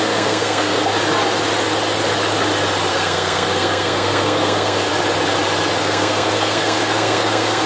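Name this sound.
bulldozer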